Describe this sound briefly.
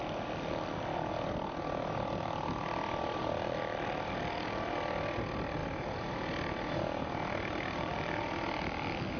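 MD 520N NOTAR helicopter in a low hover: a steady turbine whine over the continuous rush of the rotor, holding an even pitch and level throughout.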